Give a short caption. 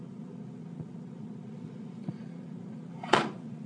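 Steady low hum.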